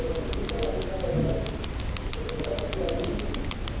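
A pigeon cooing faintly in the background.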